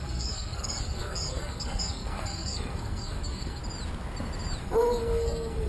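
Small birds chirping steadily in rapid, repeated high notes. About four and a half seconds in, a single steady, held call lasts about a second and stands out above the chirping.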